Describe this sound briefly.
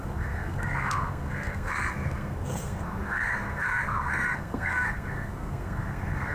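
Crows cawing again and again, many short calls coming in quick runs with brief gaps between them.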